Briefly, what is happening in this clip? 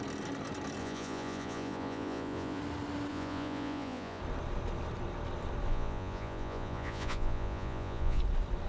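Heavy diesel digging machinery working a drainage-tile trench.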